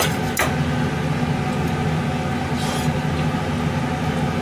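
Steady low machine hum, with two light clicks in the first second as a plate of food is handled.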